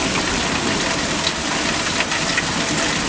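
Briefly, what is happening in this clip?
Heavy thunderstorm rain falling steadily, with many short, sharp drop ticks through it.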